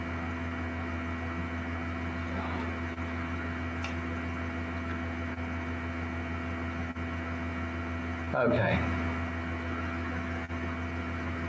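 Steady electrical hum on the recording line, a low hum with a few fainter higher tones held unchanged. A single spoken "okay" about eight seconds in.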